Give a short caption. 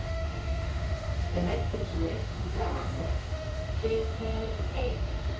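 Electric commuter train heard from the driver's cab: the wheels rumble on the rails and a motor whine slowly falls in pitch as the train slows.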